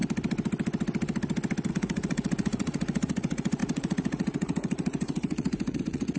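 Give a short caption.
Small single-cylinder gasoline engine of a long-tail boat running steadily at cruising speed, with a fast, even beat of firing pulses.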